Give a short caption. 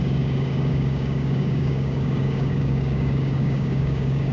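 Helicopter in flight, heard from inside the cabin: a loud, steady drone of rotor and engine with a strong low hum.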